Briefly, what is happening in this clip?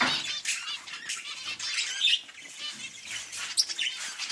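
Budgerigars, adults and chicks, in a nest box making a continuous raspy chatter of chirps and squawks.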